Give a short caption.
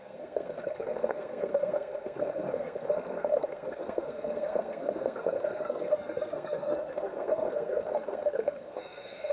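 Scuba regulator breathing underwater.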